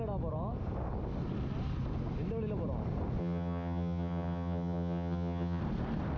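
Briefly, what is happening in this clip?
Bajaj Pulsar NS200's single-cylinder engine running under way, with wind buffeting the microphone.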